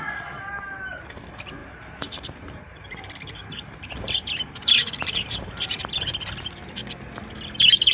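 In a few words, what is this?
budgerigar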